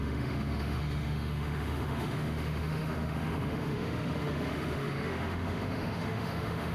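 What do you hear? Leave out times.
Road traffic passing close by: motorcycles, cars, a truck and a bus driving past, with engine hum and tyre noise.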